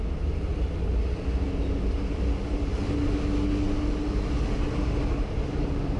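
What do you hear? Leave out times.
Car driving, heard from inside the cabin: a steady low rumble of road and engine noise.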